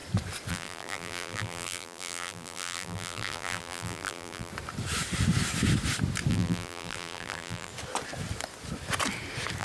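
Hands pressing and patting pie pastry dough flat on a floured plastic cutting board, without a rolling pin: irregular soft thumps and rubbing with scattered light clicks, the thumps heaviest a little past the middle.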